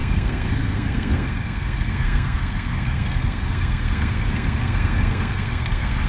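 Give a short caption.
Steady low rumble of a vehicle engine running.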